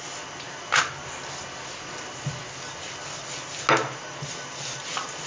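A rolling pin knocking sharply twice against a stone worktop while dough is rolled out, about half a second in and again about three and a half seconds in, with a fainter tap between, over a faint steady low hum.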